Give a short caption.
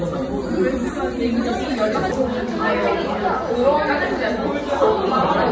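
Indistinct chatter of many people talking at once in a cafe, a steady babble of voices with no single voice standing out.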